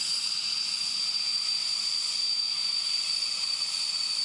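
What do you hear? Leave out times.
Twin RB199 turbofans of a Panavia Tornado taxiing.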